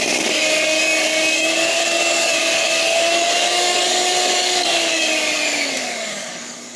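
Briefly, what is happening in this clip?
Proctor Silex electric hand mixer running steadily with its beaters in cake batter.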